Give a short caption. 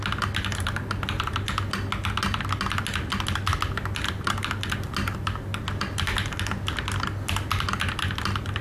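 Budget custom mechanical keyboard being typed on continuously at a steady, fast pace: a dense run of key clacks with no breaks.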